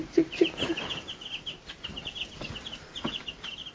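White Leghorn chicks peeping, a steady fast run of short high cheeps. Four quick low knocks sound in the first half second.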